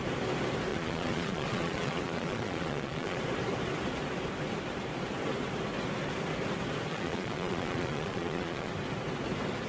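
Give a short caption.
Steady rain, an even hiss with no single drops or other sounds standing out.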